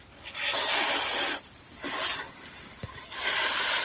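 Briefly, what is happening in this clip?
Pine runner strips slid by hand along a DeWalt table saw's top and miter slot, wood scraping on metal in three strokes.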